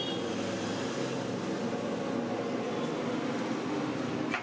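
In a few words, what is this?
machinery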